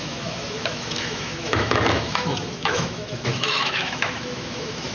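Metal chopsticks and tableware clicking against ceramic dishes: several light clicks, then one short ringing clink near the end, over steady background noise.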